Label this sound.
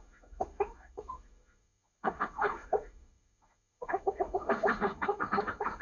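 chicken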